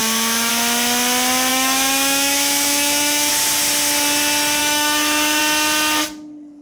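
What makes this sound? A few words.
fidget spinner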